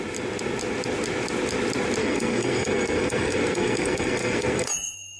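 Steady mechanical ticking, about four to five ticks a second, over a hum that swells up. About four and a half seconds in, it all cuts off suddenly with a sharp, bell-like ding that rings on.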